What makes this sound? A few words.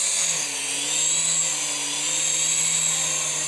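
RC helicopter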